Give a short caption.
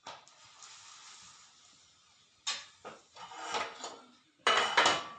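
A steel spatula knocking and scraping on a flat griddle pan (tawa) while a paratha is turned: several sharp metal clatters.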